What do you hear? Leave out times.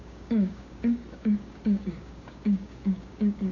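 A woman humming a quick run of about ten short closed-mouth "mm" sounds, rising and falling in pitch, while eating corn on the cob.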